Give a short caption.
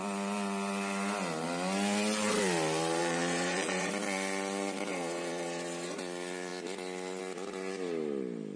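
Yamaha Jupiter 130cc motorcycle engine revving up and down again and again as it is ridden, its pitch climbing and dropping in repeated sweeps.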